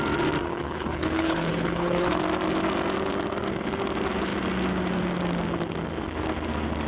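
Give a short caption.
Onboard sound of a Locost race car's 1300cc engine at full racing load.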